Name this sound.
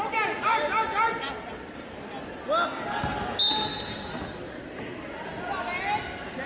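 whistle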